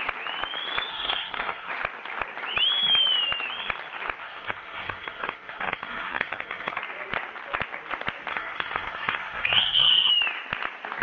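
Audience applauding with dense, steady hand claps. Three high, shrill calls, each rising then falling and about a second long, ring out over the clapping: near the start, about two and a half seconds in, and near the end.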